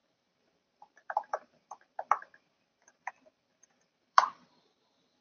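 Computer keyboard keys typed in a quick, uneven run of about ten faint keystrokes, entering a password, then one louder click a second later.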